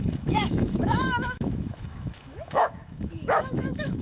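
Whippet and handler running on a gravel track, footfalls crunching in a few short strokes, under a steady low rumble of wind on the microphone. A high, wavering call sounds about a second in.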